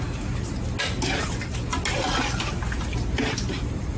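A spoon stirring Otaheite gooseberries in a cooking pot, knocking against the pot three times, about a second apart.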